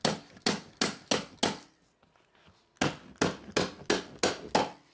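Hammer striking, two quick runs of about six sharp blows each, about three a second, with a pause of over a second between: it is driving a carpet tucker to force the stair runner in under the stair nose.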